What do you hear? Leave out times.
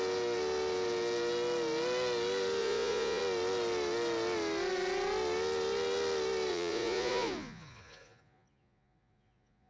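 Lumenier 250 racing quadcopter's four brushless motors whining loudly, heard close from the onboard camera, the pitch wavering up and down with the throttle.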